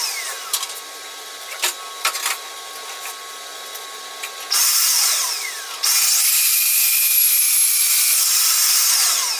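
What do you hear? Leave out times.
Table saw running in four bursts while cutting OSB sheet. Each burst starts suddenly and is a loud, high-pitched motor whine, and the later ones end in a falling whine as the blade spins down. Between runs there are quieter clicks and knocks of the boards being handled.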